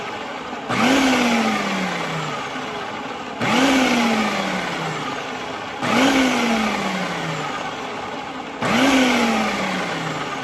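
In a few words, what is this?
food processor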